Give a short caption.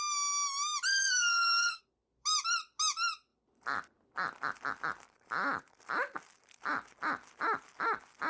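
Squeaky dog toys being squeezed: a group of short squeaks.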